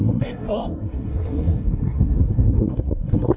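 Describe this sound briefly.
Wind buffeting the microphone on an open boat at sea, a heavy uneven rumble with scattered knocks, under indistinct voices.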